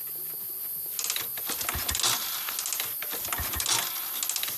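Irregular short clicks and light knocks, a few a second, starting about a second in.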